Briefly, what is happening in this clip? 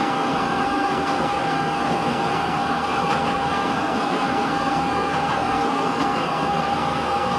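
Rail fire-patrol vehicle running steadily along the track: constant engine and rolling noise under a strong, steady whine that creeps slightly higher in pitch.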